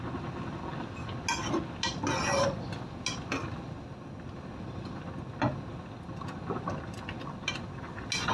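Metal spoon stirring kolak in a saucepan: scattered light clinks and short scrapes against the pot, beginning about a second in, with the loudest scrape near the end.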